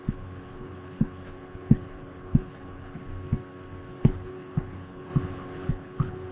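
A stylus tapping on a tablet screen while handwriting, with about a dozen light, short taps at irregular intervals over a low, steady electrical hum.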